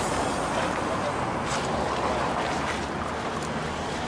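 Street traffic: a steady rumble of passing cars, with faint voices.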